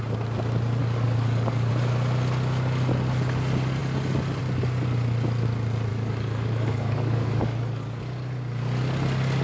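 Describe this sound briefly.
Quad (ATV) engine running under load on a dirt track, its pitch rising and falling with the throttle.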